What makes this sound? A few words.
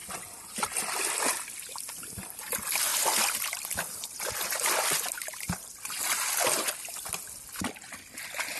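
water splashing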